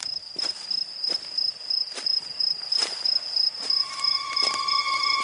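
Crickets chirring steadily at a high pitch, with footsteps of people walking on a road. About four seconds in, a steady droning tone joins.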